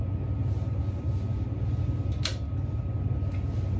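A clothes hanger clicking once against the metal rail of a clothing rack, about halfway through, over a steady low hum.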